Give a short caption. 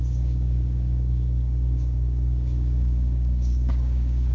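Domestic cat purring steadily as it is stroked, a continuous low hum close to the microphone.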